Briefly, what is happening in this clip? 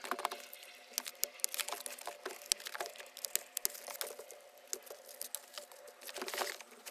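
Foam packing and plastic wrap being pulled off a new e-bike, rustling and crinkling in a string of irregular sharp crackles.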